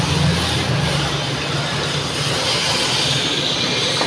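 A steady low mechanical hum, like a motor or fan running.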